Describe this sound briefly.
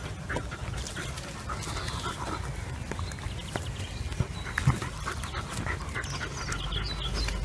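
Cavalier King Charles Spaniel puppies at play, faintly panting, with scattered light clicks and knocks.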